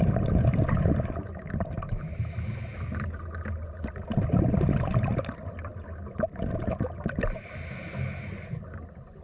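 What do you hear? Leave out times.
Scuba regulator breathing underwater: short hissing inhalations alternate with longer bursts of exhaled bubbles rumbling, in a slow steady cycle of several breaths.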